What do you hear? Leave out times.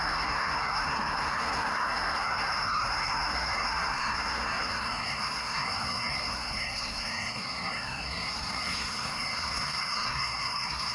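Night insects, crickets, trilling steadily in several high tones.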